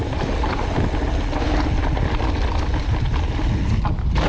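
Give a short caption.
Wind buffeting the action camera's microphone as a mountain bike rolls down a rocky dirt singletrack, with tyre noise and the bike rattling over bumps.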